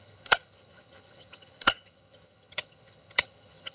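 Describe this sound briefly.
Cleaver chopping grilled chicken legs on a round wooden chopping block.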